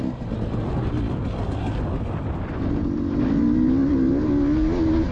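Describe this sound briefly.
KTM 300 XC two-stroke dirt bike engine racing around a motocross track, revving up and down as the throttle is opened and chopped several times, with wind rushing over the camera microphone.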